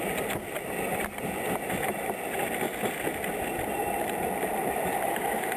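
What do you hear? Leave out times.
EN57 electric multiple unit running past at close range: a loud, steady running noise.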